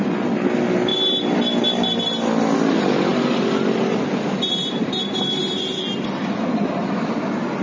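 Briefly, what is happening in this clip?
Busy highway traffic: trucks, cars and motorcycles passing with a steady rush of engine and road noise.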